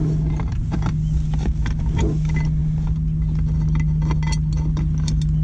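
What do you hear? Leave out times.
Ford one-ton dump truck's diesel engine idling steadily, heard inside the cab.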